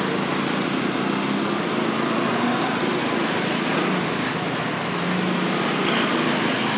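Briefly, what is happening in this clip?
Motorcycle engine running steadily with road and wind noise while riding, the engine drone wavering in pitch.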